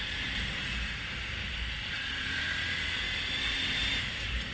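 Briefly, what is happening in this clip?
Honda Grom's 125 cc single-cylinder engine running under way.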